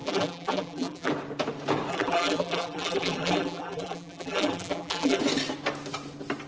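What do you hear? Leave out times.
A BMW E46 cable-type window regulator being wrestled out through the steel door shell: irregular scraping and rubbing with short knocks and rattles as its rails and cable catch on the door's sheet metal. A steady low hum runs underneath.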